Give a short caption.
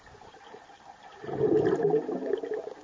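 Pool water heard underwater: a faint steady hum with scattered small clicks.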